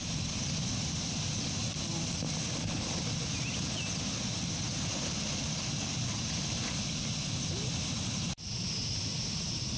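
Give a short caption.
A steady, high-pitched chorus of insects over a low rumble.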